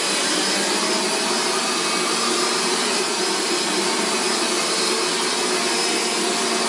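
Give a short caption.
Hoover All Terrain upright carpet cleaner running as it is pushed over a carpet stain: a loud, steady motor drone with a high whine.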